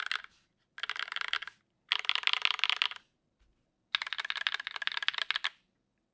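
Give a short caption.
Typing on a Square80 mechanical keyboard fitted with lubed Cream-stem switches in Gateron Yellow milky housings, GMK keycaps and a 4 mm aluminium plate, with no sound dampening.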